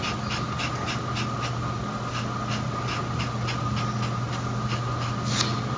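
Wide flat paintbrush stroking white fabric paint onto cloth: faint, rhythmic brushing strokes, about three a second, that stop near the end.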